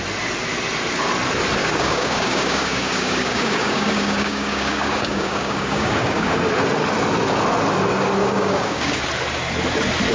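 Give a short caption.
Jeep Wrangler Unlimited's engine running at low revs, its pitch shifting up and down, while its Treadwright Guard Dog mud tyres churn through a muddy puddle with steady splashing and sloshing water.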